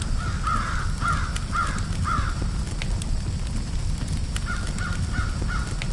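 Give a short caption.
Crows cawing in several series of short, quickly repeated caws with pauses between them, over a steady low rumble.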